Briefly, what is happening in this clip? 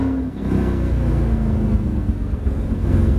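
Sigma prototype race car's engine heard from inside the cockpit, pulling away from standstill at low speed, its revs rising and falling.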